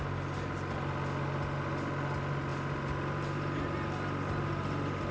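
Vintage Massey Ferguson tractors' diesel engines running steadily as the tractors drive past.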